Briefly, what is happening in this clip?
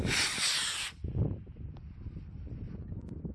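Wind rumbling on the microphone.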